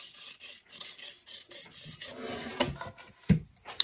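Protein-test swab rubbed and scraped back and forth across a textured plastic cutting board, a faint irregular scratching. A sharp click about three and a half seconds in.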